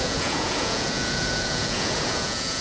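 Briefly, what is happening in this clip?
Doosan DVF 6500 5-axis vertical machining center milling a bladed metal disc under flood coolant: a hiss of coolant spray with thin whining tones from the cutting.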